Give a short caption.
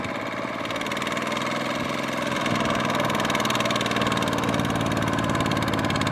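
Single-cylinder Kubota ZT120 diesel engine of a two-wheel walking tractor, running steadily under load as it hauls a trailer of rice sacks through mud and water.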